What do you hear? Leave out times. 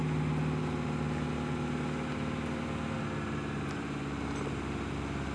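Unimog engine running as the truck crawls over rocks.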